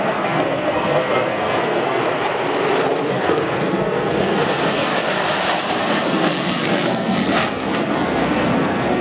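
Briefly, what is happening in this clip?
A fixed-wing aircraft in flight, its engine noise steady throughout.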